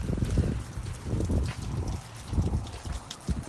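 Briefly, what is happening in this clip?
Rain pattering and dripping on an umbrella overhead, many small ticks throughout.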